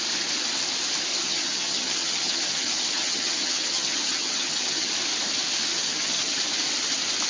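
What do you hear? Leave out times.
Waterfall cascading down a rock face and splashing over rocks into a shallow pool: a steady rushing hiss of falling water.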